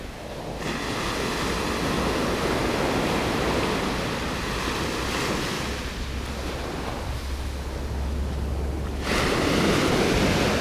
Beibin Park, Hualien City - Sound waves
Sound waves
Please turn up the volume
Binaural recordings, Zoom H4n+ Soundman OKM II + Rode NT4